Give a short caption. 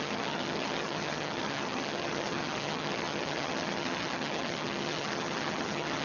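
Steady, loud rush of whitewater rapids.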